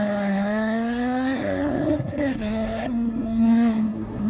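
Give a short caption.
Rally car engines revved hard through a hairpin. The engine note keeps climbing and dropping as the drivers brake, change down and accelerate away.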